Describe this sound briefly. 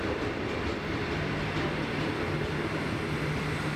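Heritage passenger carriages running past at speed: a steady rumble of wheels on rail.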